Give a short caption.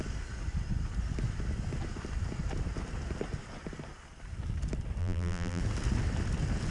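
Wind buffeting the microphone over the rumble and rattle of a hardtail mountain bike rolling fast down a rough dirt trail, with many small knocks from bumps and roots.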